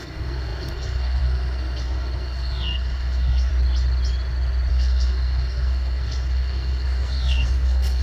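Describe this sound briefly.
Outdoor countryside ambience: a steady high insect drone with scattered ticks and bird chirps.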